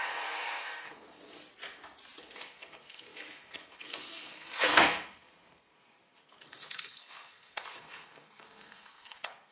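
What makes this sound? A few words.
router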